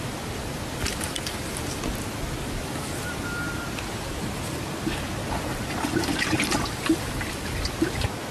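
Water splashing and sloshing with sharp clicks and knocks as a caught fish is handled into a water-filled collapsible fishing bucket. A few clicks come about half a second in, and a busier patch of splashing and clicks comes over the last few seconds, over a steady background hiss.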